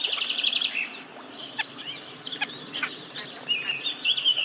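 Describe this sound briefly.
Small songbirds singing.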